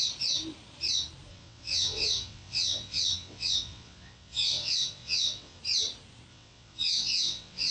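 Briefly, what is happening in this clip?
A small bird chirping over and over.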